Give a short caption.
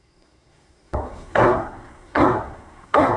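Hammer nailing a timber frame together.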